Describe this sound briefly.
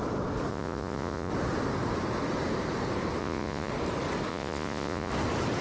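Ocean surf breaking and washing in and out around the feet in shallow whitewater, with wind on the microphone.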